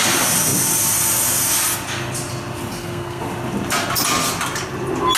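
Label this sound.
angle grinder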